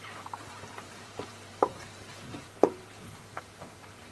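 Steel spatula scraping and knocking against a stainless steel kadai while stirring spice powder into fried onions and peanuts, with a few sharp clinks, the loudest about two and three seconds in. A low frying sizzle from the oil on a low flame underneath.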